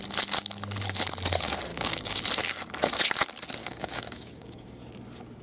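A foil trading-card pack wrapper being torn open and crinkled by hand. The crackling goes on for about four and a half seconds, then dies down.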